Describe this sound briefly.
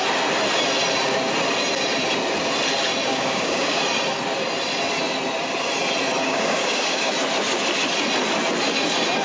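Mixed freight train's tank cars and boxcars rolling past close by: steady rumble of steel wheels on the rails with high metallic squealing from the wheels.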